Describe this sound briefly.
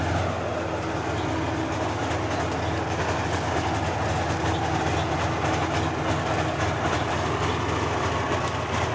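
Tracked fire-brigade recovery vehicle running steadily and loudly, its engine and clattering tracks heard as it crawls slowly across the mud.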